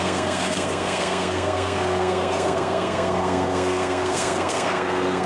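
Steady, even drone of a motor or engine, one low pitched hum with overtones that does not change.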